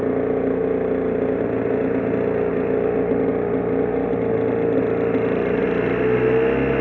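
5 hp Tohatsu outboard motor running steadily under way, pushing a small boat, with its pitch lifting slightly about two-thirds of the way through.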